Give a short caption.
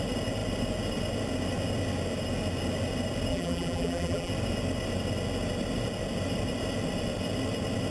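Transall C-160's two Rolls-Royce Tyne turboprop engines and propellers droning steadily in flight, heard inside the cockpit.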